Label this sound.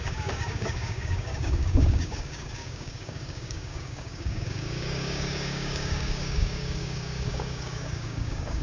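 motorbike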